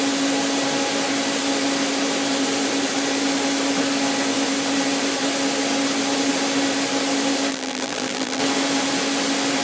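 DMG Mori Sprint 42/8 CNC Swiss lathe powered up and idling: a steady machine hum with one constant tone over an even hiss.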